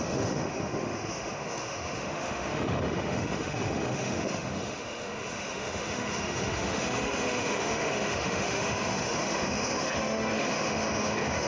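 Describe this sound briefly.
Diesel engines of several hydraulic excavators, a Hitachi wheeled excavator among them, running steadily under load as they dig mud and load dump trucks.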